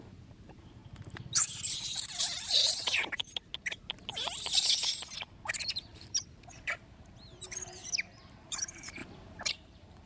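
Young long-tailed macaques screaming and squealing as they wrestle: two long, loud bouts of high-pitched screams in the first half, then shorter squeaks and gliding calls.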